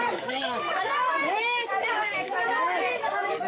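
A group of people's voices talking and calling out over each other, excited, with pitch swooping up and down.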